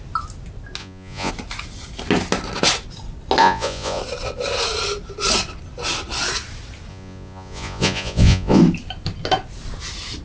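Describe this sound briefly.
Perfume packaging being unwrapped and handled.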